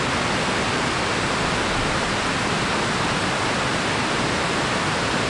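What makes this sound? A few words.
running water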